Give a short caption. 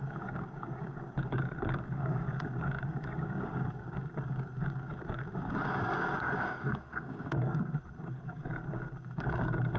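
Fat bike being ridden, heard through a camera riding along: a steady rush of wind and rolling noise, broken by frequent knocks and rattles from the bike over rough ground.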